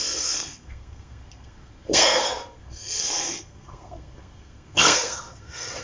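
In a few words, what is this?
breathing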